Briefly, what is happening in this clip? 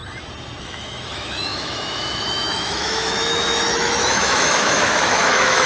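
Electric ducted fan of a Freewing F-86 Sabre RC jet spooling up for takeoff.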